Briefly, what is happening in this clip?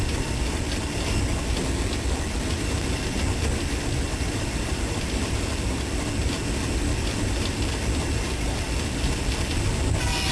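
Diesel locomotive engine running steadily with a deep rumble.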